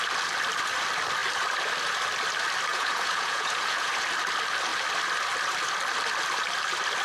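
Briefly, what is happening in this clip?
Small stream flowing steadily, an even rush of water with no breaks.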